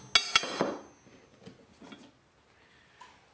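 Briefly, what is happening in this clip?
Hammer striking a center punch on a steel plate to mark hole centers for drilling.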